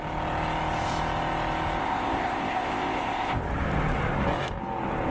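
A car engine running at high revs with a steady, even note that breaks up about three seconds in and picks up again a second later.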